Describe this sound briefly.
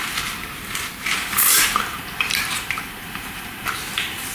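Close-up mouth sounds of eating a cola-flavoured squeeze-tube ice lolly: irregular biting, sucking and chewing of the frozen ice. The lolly's cardboard tube crinkles as it is squeezed.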